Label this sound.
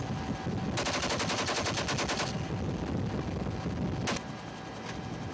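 machine gun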